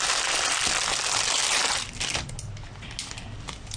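Clear plastic bag crinkling loudly as it is pulled off a set of small sequinned Christmas stockings, for about two seconds; then it drops to light rustling with a few soft clicks as the stockings are handled.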